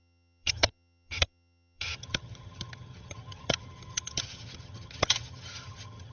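Soft clicks and crackles of straw bedding as a mother cat and her nursing newborn kittens shift about, over a steady low hum, with a few faint short kitten squeaks. The sound cuts out twice near the start.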